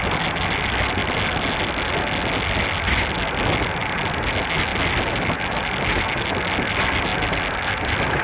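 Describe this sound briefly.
Steady wind rush on a bicycle-mounted camera's microphone while riding at race speed, mixed with tyre noise on the road.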